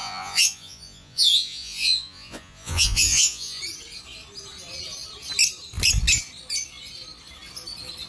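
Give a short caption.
Small pet parrots squawking and chirping.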